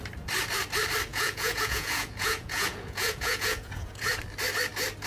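Small RC servos whirring in short back-and-forth strokes, about three a second, as the transmitter sticks sweep the control surfaces during a control check.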